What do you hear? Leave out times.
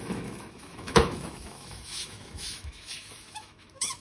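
Rubber balloons squeaking as they are handled and squeezed, in irregular bursts.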